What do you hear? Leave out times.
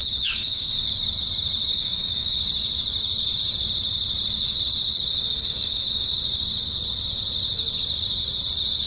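Steady high-pitched drone of insects.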